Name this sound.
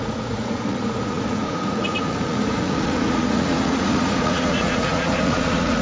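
truck engine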